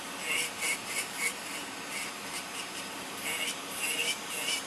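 Electric podiatry nail drill grinding down a thick, fungus-infected toenail: a steady motor hum with a rougher rasp in short repeated strokes each time the burr bites into the nail.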